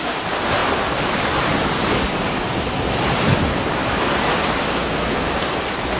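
Loud, steady rush and splashing of churning sea water, with wind on the microphone, as tuna and bonito break the surface feeding on a school of baitfish. A thump stands out about three and a half seconds in.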